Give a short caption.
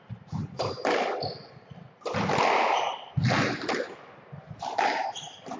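Squash rally.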